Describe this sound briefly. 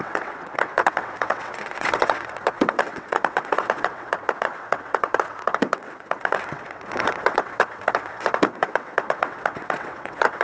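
Aerial fireworks display.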